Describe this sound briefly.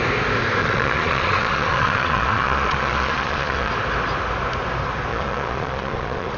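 Embraer 195's twin General Electric CF34-10E turbofans at low taxi power, a steady jet whine and rumble that fades slowly as the airliner rolls away along the runway.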